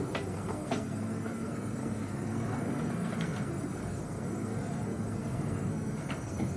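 An engine running steadily with a low hum, with a few sharp knocks and clanks over it: about half a second in, again shortly after, and near the end.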